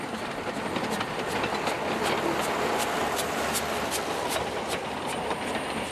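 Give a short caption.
A line of narrow-gauge locomotives, including the Alco steam tank engine Mountaineer, running past with their wheels clicking over the rail joints. The sound builds as they approach, peaks as they pass and fades away.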